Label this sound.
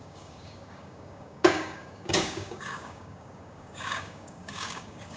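fork stirring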